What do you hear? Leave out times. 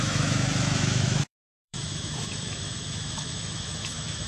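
Steady low rumble of distant engine traffic, with a thin steady high-pitched tone above it.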